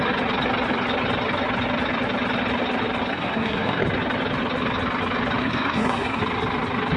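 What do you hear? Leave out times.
Scania P410 truck's 13-litre inline-six diesel idling steadily.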